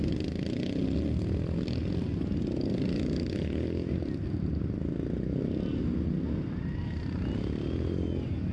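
Dirt-track racing motorcycles running around the track, heard as a dense, steady low rumble with background voices mixed in.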